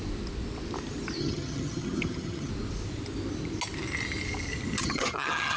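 Steady low outdoor rumble, with a glass beer mug set down on a wooden table: two light knocks about five seconds in, followed by a brief, louder breathy sound near the end.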